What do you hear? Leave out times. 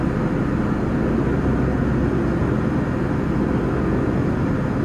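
City bus running along a street, heard from inside the cabin: a steady engine drone with rumbling road noise.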